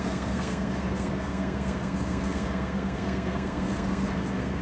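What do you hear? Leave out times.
Marker pen writing a signature on fabric: faint, scattered scratchy strokes over a steady low hum.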